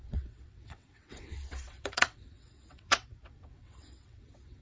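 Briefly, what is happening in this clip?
Buttons on a Magnavox AJ3440 clock radio being pressed while its displayed time is set.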